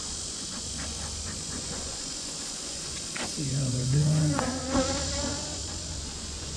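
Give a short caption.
Steady insect buzzing.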